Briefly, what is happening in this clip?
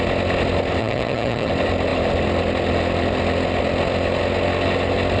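Racing cage kart's engine running hard at steady high revs, heard from on board.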